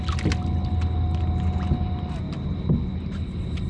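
Light clicks and taps of gear being handled in a boat, with one louder knock about three seconds in, over a faint steady high-pitched whine.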